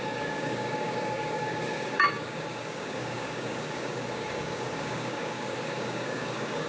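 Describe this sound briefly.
Steady hum with a held high tone from a fiber laser marking machine, broken a few times by sharp metallic clinks of a metal cup knocking against the machine's metal worktable.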